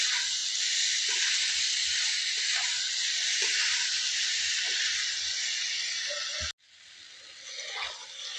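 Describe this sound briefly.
Diced green beans, carrot and Chinese sausage sizzling in a metal wok as a metal spatula stirs and turns them, with scattered clicks and scrapes of the spatula on the pan.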